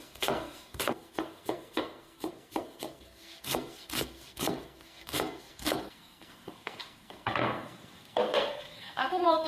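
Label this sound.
food processor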